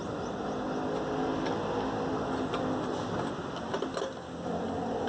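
Screwdriver working the screw out of the upper access cover on an A.O. Smith electric water heater: a few faint clicks and scrapes over a steady background noise, with a couple of sharper clicks about four seconds in.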